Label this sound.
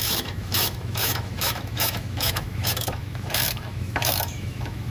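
socket ratchet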